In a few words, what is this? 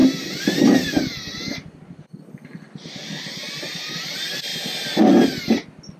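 drill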